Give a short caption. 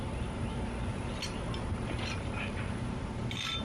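Hand ratchet wrench clicking in short, irregular strokes as a bolt is worked at a car's wheel hub and brake, with an occasional metal tool clink.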